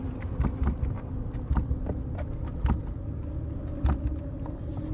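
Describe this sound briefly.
Motorboat engine droning at a steady pitch, fading in and out over several long stretches, over a low rumble of wind and water, with scattered sharp clicks and knocks.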